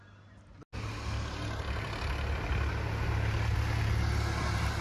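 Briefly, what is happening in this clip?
Farm tractor engine running as it drives past on a wet road: a steady low hum under a continuous hiss.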